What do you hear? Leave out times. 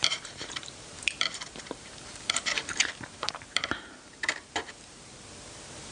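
Chopsticks tapping and scraping against a wooden serving tray, with irregular clicks and scrapes, as the last scraps of noodles are picked up.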